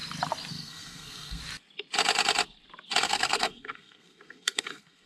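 Camera shutter firing in two rapid continuous-shooting bursts of about half a second each, roughly a second apart, followed by a few single faint clicks. Before the bursts there is only a faint steady background that cuts off about one and a half seconds in.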